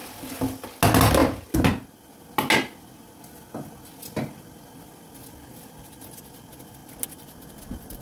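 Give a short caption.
Kitchen clatter of a knife and dishes as salad vegetables are cut by hand over a small plate and dropped into a glass bowl.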